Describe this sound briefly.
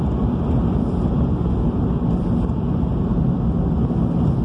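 Steady road and engine noise of a car, heard from inside while it drives.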